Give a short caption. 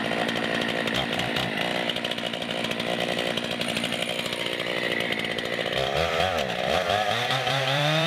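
Gas chainsaw running at high revs while cutting a log.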